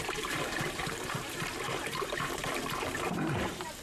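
Water poured from a plastic jug into a metal pot, trickling and splashing.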